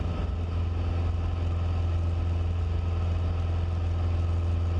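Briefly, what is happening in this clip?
Cessna 172P's four-cylinder Lycoming engine and propeller droning steadily in flight, a loud, even low hum.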